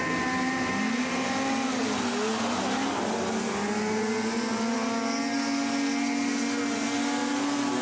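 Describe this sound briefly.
Engines of several six-wheeled racing ATVs running hard on a dirt track, their pitches overlapping and continually rising and falling as they rev up and back off.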